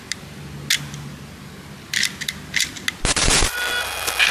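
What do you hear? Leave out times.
Leica M3 film camera clicking as it is handled: about a dozen short, sharp mechanical clicks, irregularly spaced, from its controls.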